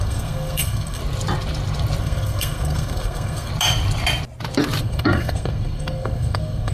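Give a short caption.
Chopped onion, pepper and garlic sizzling in oil in a stainless steel pan.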